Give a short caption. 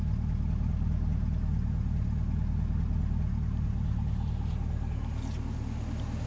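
Chevrolet Silverado 3500's 6.0-litre LY6 Vortec V8 idling steadily at about 700 rpm.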